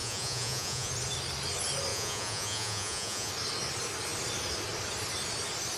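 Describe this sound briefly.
Large flock of black birds gathered in trees, chattering all at once: countless overlapping high calls run together into a steady, loud din. A low steady hum runs underneath.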